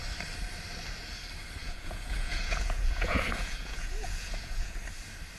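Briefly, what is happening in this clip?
Wind buffeting an action camera's microphone and the steady hiss of riding through deep powder snow.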